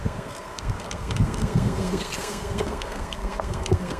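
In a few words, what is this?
fly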